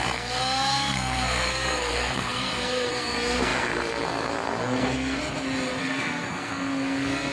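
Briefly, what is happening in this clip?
Radio-controlled helicopter in aerobatic flight: its smoky glow-fuel engine and rotors run hard, and the pitch rises and falls over and over as it manoeuvres and passes by.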